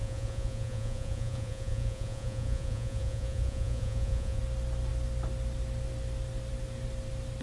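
Steady electrical hum with a constant pure tone above it. Two faint light clicks, about five seconds in and near the end, from a thin metal spatula touching a steel idli plate.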